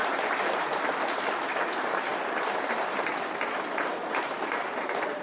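Audience applauding: many hands clapping together in a steady clatter that thins out near the end.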